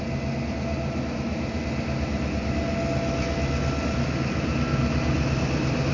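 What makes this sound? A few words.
diesel locomotive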